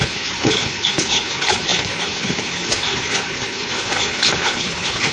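A cardboard product box being handled and opened: irregular rustling and scraping of cardboard, with scattered small knocks.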